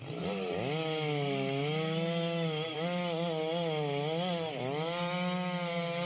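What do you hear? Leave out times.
Two-stroke chainsaw idling.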